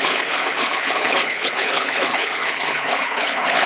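Handheld immersion blender running steadily in a pot of thick tomato soup, churning the liquid as olive oil is drizzled in to emulsify it.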